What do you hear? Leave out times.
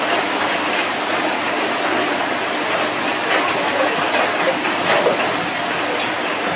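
Steady hiss of heavy rain, with scattered faint clicks and taps on top.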